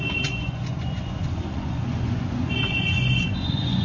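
Street traffic noise: a steady low rumble of passing engines, with two short vehicle horn toots, one right at the start and a longer one about three seconds in.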